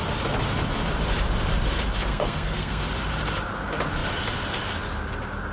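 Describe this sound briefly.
Cloth pad rubbing against a spinning wooden box on a wood lathe, applying finish, over the steady low hum of the lathe running.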